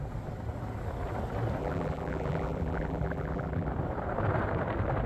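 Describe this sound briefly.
Steady road and wind noise of a moving car.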